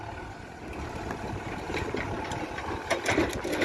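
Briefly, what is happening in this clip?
JCB 3DX backhoe loader's diesel engine running.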